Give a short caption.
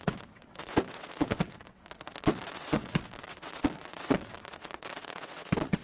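Aerial fireworks going off in quick succession: a dense, irregular string of sharp bangs and crackles from bursting shells and comets.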